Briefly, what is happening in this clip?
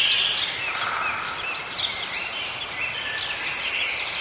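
Many small birds chirping and twittering in quick, overlapping calls, over a steady thin high tone.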